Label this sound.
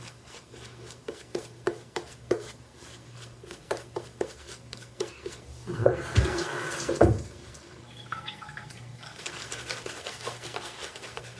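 shaving brush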